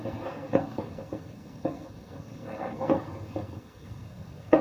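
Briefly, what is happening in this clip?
Hands working flour into dough in a plastic bowl: soft rustling and squishing, with a few sharp knocks of the bowl and hands against the counter.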